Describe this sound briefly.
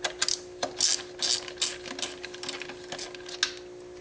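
Irregular metallic clicks and scrapes of a hand tool tightening an adjustable hose clamp on a power steering reservoir hose.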